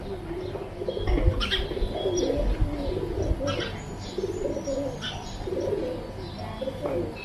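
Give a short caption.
Doves cooing over and over in low, wavering phrases.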